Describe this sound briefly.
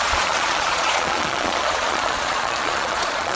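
Small open creek running between snow and ice banks: a steady rush of flowing water.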